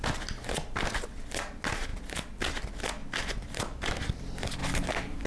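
Tarot cards being shuffled by hand: an irregular run of quick papery snaps, about three or four a second.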